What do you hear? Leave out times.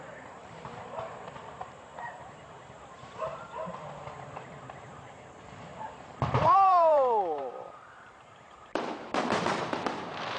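Aerial fireworks show.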